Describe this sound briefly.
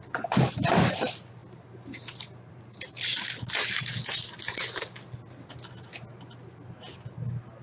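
Cardboard hobby box of 2016-17 SP Authentic hockey cards and its foil packs being handled: a string of sharp taps, scrapes and rustles as the box is opened and packs are pulled out.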